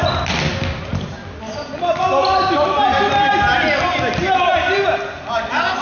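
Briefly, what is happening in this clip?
Players' voices calling out in a large indoor sports hall, over the thuds of a futsal ball being kicked and bouncing on the wooden floor.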